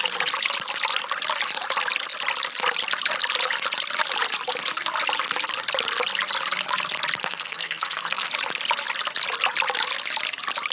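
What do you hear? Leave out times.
Water falling and trickling over rocks in a small stream, steady throughout.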